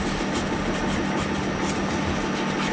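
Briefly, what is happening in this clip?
Sandpaper rubbed by hand over a puttied seam on a plastic model hull in rapid back-and-forth strokes, knocking down excess filler putty.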